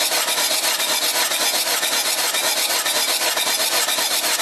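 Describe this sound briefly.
Mitsubishi 4D56U 2.5 L common-rail turbo diesel being cranked over on its starter motor for a compression test of number four cylinder. The cranking is a steady, even, rapid pulsing that holds at one speed.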